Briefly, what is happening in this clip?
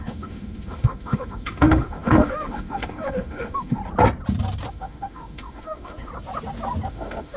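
Domestic chickens clucking, with several sharp knocks scattered through it.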